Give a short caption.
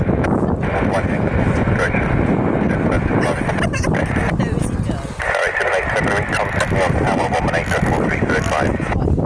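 Indistinct, continuous voices over a steady outdoor rumble.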